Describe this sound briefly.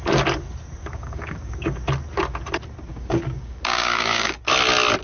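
Metal parts clinking and knocking as the intake manifold goes onto the 2.7L V6.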